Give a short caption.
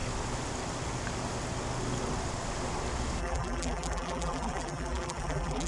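Steady city background noise.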